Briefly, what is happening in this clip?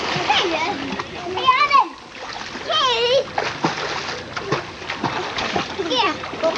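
Water splashing continuously as children play in a swimming pool, mixed with children's high voices calling out.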